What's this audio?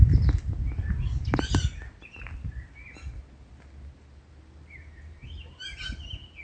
Soundscapes > Nature
nature sounds from Arrabida
Sons da natureza
natural, natureza, sounds